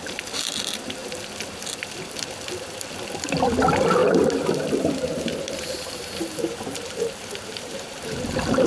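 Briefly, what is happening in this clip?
Scuba diver's regulator breathing heard underwater.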